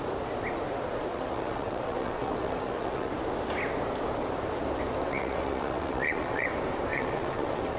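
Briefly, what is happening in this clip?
Outdoor field ambience: small birds chirping now and then.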